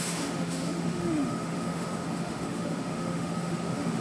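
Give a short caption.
Honeycomb paperboard production line running.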